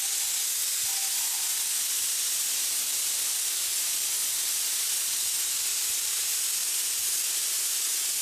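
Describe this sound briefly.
Compressed-air gravity-feed paint spray gun spraying paint.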